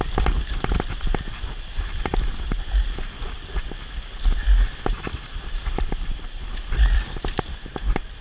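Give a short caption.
Mountain bike rattling and clicking over a rough, rocky dirt trail, with wind buffeting the microphone in a low rumble. A steady rushing hiss, from the rain-swollen river below, runs underneath.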